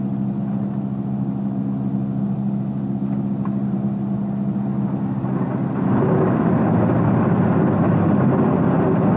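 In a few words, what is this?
wood chipper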